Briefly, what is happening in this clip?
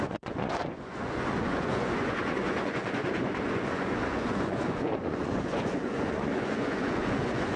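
Long Island Rail Road express train approaching and running through the station at speed.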